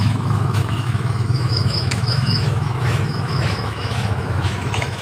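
Night insects, crickets, chirping in short repeated high pulses over a steady low hum, with a few light clicks.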